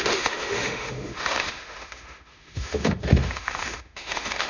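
Cardboard shipping box and crumpled packing paper being handled: paper rustling, with a soft thump about three seconds in.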